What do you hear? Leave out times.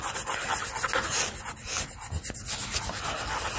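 Colored pencils shading back and forth on paper over clipboards, a fast scratchy rubbing.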